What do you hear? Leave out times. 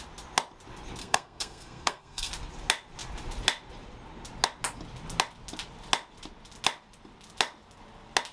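Hand hammer striking red-hot steel from a broken chainsaw bar on a cylindrical post anvil.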